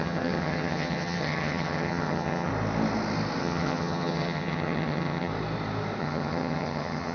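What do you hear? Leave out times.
De Havilland Canada Dash 8 Q300 turboprop taxiing on a single Pratt & Whitney Canada PW123 engine, the other shut down to save fuel.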